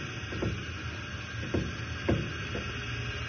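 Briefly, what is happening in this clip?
Oxy-fuel torch jet hissing steadily as its flame works on the steel boss of an excavator boom link.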